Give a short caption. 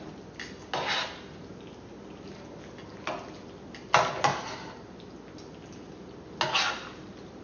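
Metal tongs clanking and scraping against a stainless steel sauté pan as spaghetti is tossed in tomato sauce.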